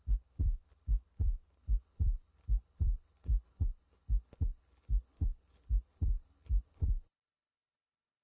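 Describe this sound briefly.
Heart sounds of a normal person recorded by auscultation.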